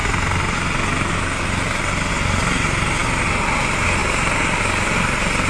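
Steady engine drone with a low hum under a broad hiss, unchanging throughout.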